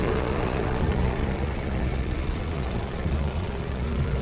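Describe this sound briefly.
A 2017 Honda City's 1.5-litre four-cylinder petrol engine idling, heard close up in the open engine bay, running smoothly and steadily.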